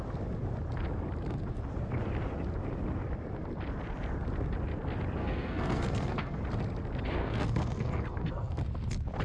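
Wind buffeting the microphone of a handlebar-mounted camera on a moving bicycle: a steady low rumble broken by frequent short knocks and rattles as the bike rolls along the cycle path.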